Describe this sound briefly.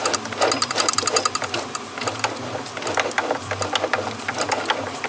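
Irregular clicking and ticking as the chuck of a TV16 lathe is turned by hand, driving an M6 tap, held in the tailstock drill chuck, into a duralumin workpiece to cut a thread.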